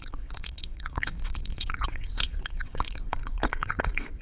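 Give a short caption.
Close-miked ASMR mouth sounds: a steady run of rapid wet clicks and smacks.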